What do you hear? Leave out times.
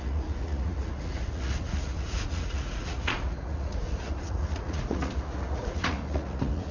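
Stiletto-heeled sandals clicking on a tiled floor: a few separate clicks.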